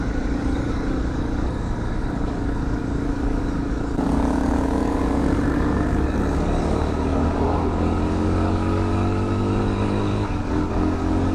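Honda CRF250L's single-cylinder engine running on the road, with wind rushing over the helmet-mounted camera; about a third of the way in the engine note climbs steadily as the bike accelerates in gear.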